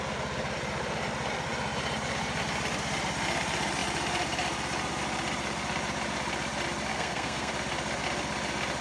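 Small engine of a homemade garden tractor built on a ride-on mower chassis, running steadily at idle with a fast, even putter.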